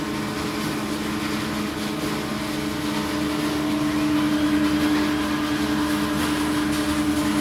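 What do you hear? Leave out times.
Corrugated cardboard production line running.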